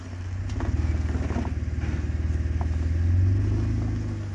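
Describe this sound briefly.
Jeep engine crawling at low speed over rock, its revs swelling and easing again and again. There are occasional knocks and scrapes.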